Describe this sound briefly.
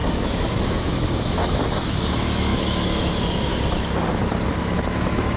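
Onboard sound of a racing go-kart at full pace: its engine running hard, rising and falling in pitch as the kart accelerates and slows for corners, with wind on the microphone. Several short bursts of high tyre squeal come through the corners.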